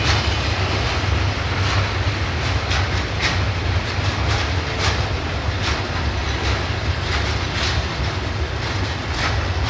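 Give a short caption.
A train rolling past.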